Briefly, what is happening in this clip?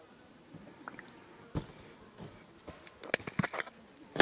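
Plastic meat packaging crinkling and rustling as the pork ribs are cut out and laid on foil.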